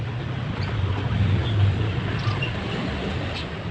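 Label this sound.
vehicle engine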